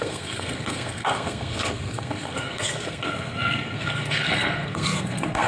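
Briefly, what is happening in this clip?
A metal spatula stirs and scrapes crumbled paneer and masala around a metal kadhai, in repeated short scraping strokes, over a light sizzle of frying on a low flame.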